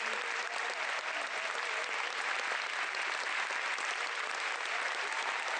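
Audience applauding in a concert hall: many hands clapping steadily.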